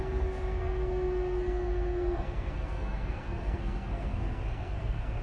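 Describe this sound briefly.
Dubai Metro train running through an underground tunnel: a steady low rumble of wheels on rails.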